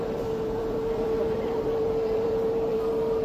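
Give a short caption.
Funicular station platform with a steady held tone, one unchanging note, over a background hum and faint voices.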